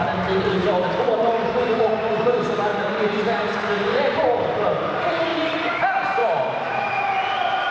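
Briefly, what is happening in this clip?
A voice over a public address system, echoing in a large hall, with some applause.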